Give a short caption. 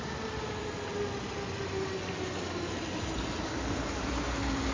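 Street traffic with a tram going by.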